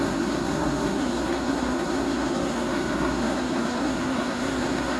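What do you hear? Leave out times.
Vallee Sawmills Green Monster Wide portable bandsaw mill running steadily as its engine-driven band blade cuts through a wide maple log. A constant engine hum sits over a hiss of cutting, with no starts or stops.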